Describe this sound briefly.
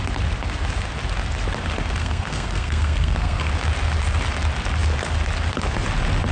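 Raindrops falling on a surface as scattered, irregular sharp drips over a soft hiss, with a steady low rumble underneath.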